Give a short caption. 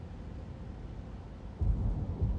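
Low rumble of a car driving on a wet road, heard from inside the cabin.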